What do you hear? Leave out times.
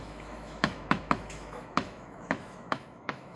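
Chalk tapping and clicking against a blackboard while an equation is written.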